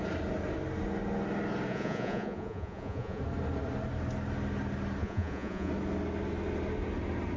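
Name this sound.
car engine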